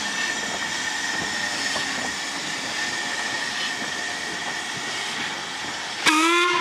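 Ivatt 2-6-0 steam locomotive 46447 running slowly past with a steady hiss and a faint steady high tone. About six seconds in there is one short, loud toot on a steam whistle.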